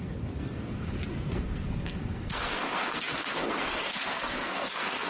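Wind buffeting the microphone as a low rumble, then it cuts off sharply about two seconds in. Boots splash and slosh irregularly while wading through a shallow, fast-running flooded creek.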